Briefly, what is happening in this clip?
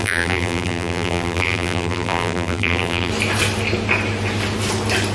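Close-miked wet eating sounds of rice balls and peanut soup eaten by hand.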